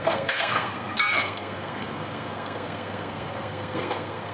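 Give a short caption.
Stainless-steel kitchenware clinking and clattering as pots, a ladle and a wire-mesh basket are handled.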